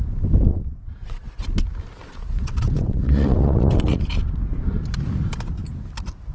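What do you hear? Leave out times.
Ice tools and crampons striking and biting into water ice during a lead climb: a string of short, sharp strikes with scraping and ice crackling, irregularly spaced.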